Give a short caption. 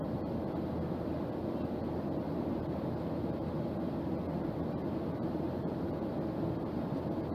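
Steady cabin noise of a Boeing 737 airliner in cruise, heard inside the cabin: an even rush of airflow and engine noise with a low hum underneath.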